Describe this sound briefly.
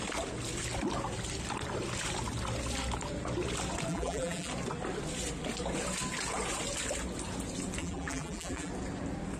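Shallow floodwater splashing and sloshing, with many short, sharp splashes scattered throughout.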